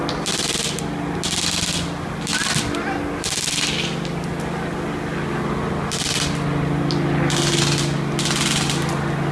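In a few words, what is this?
airsoft gun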